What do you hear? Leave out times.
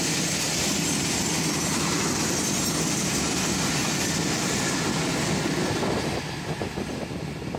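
Diesel-hauled passenger express running through a station at speed without stopping.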